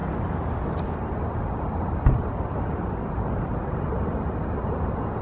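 Outdoor woodland background with a steady, thin high-pitched insect drone and a low rustling hiss, broken by a single knock about one and a half seconds in.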